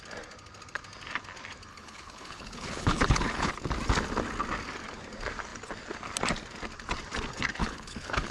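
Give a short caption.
A full-suspension mountain bike (2021 Giant Reign) descending a dirt and rock trail: a steady rush of wind on a chest-mounted GoPro's microphone, mixed with tyre noise and the bike rattling and clicking over rocks.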